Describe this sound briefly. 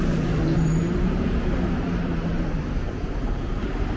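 City street traffic: a steady low hum of road vehicles.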